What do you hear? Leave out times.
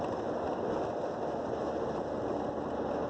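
City bus under way, heard from inside: its engine runs with a continuous din of road noise and rattling body, the engine pitch shifting a few times as it changes speed.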